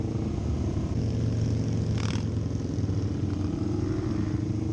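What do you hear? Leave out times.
Many motorcycle engines idling and revving up and down around a stopped group of bikes.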